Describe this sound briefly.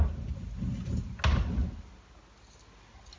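A few knocks and clicks from handling the metal lathe.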